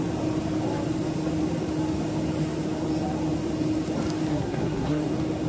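Steady hum of commercial kitchen machinery, with one constant low tone running under it.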